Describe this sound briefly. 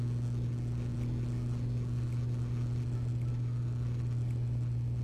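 Steady drone of the ATR 72-500's Pratt & Whitney PW127 turboprop engine and six-blade propeller, heard inside the passenger cabin. It holds one low, unchanging hum throughout.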